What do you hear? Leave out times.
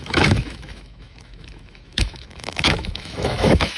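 Hands handling a plastic doll and its small plastic accessories and packaging: scattered clicks, taps and rustling.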